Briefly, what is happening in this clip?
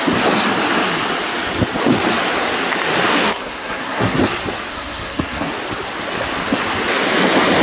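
Small sea waves washing and breaking against shoreline rocks, with wind buffeting the microphone.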